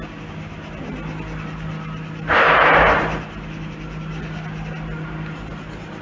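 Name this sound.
colored pencil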